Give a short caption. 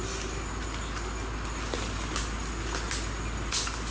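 Insects trilling in one steady, high-pitched note, with a few sharp clicks scattered through.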